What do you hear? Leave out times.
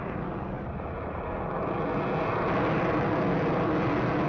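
Lockheed Martin F-22 Raptor's twin Pratt & Whitney F119 turbofan engines, loud and continuous as the jet flies an airshow demo pass.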